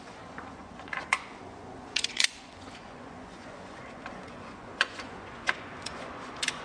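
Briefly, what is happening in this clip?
Irregular metallic clicks and taps of a hand tool working a fitting on a car's automatic transmission as it is screwed down and tightened.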